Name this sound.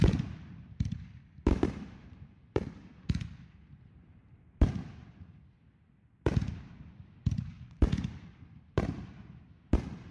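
fireworks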